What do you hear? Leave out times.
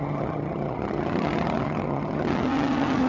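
Motocross bike engine, a Yamaha YZ250F four-stroke single, revving up and down over and over as it is ridden hard round the track.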